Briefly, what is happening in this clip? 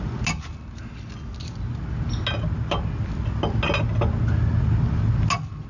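Steel four-way lug wrench clinking on the wheel's lug nuts as they are loosened: about seven sharp metallic clinks spread out over a steady low hum.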